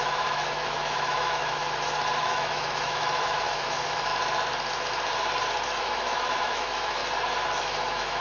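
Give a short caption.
Cine film projector running, an even mechanical whirring clatter with steady tones that holds at one level throughout.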